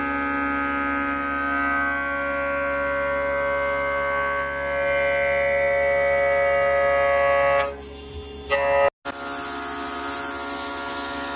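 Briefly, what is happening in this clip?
CNC vertical machining centre milling a V-shaped punch: a steady whine of the spindle and cutter made of several pitched tones.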